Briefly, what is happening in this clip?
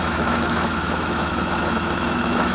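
An engine running steadily, with a high whine that wavers slightly in pitch.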